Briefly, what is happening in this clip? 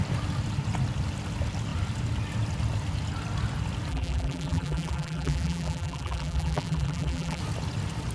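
Steady rushing noise, heaviest in the low end, with a faint steady hum.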